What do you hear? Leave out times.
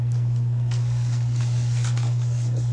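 A steady low electrical hum.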